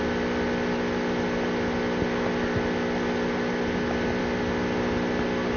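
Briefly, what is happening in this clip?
Fluorescent light buzzing with a steady electrical hum that holds the same pitch and level.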